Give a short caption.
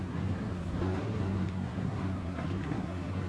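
Radio-controlled 4x4 scale off-road truck running as it crawls over dirt, its motor droning steadily with revs that rise and fall.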